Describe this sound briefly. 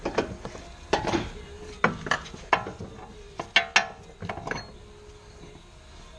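Hand tools and metal parts being handled.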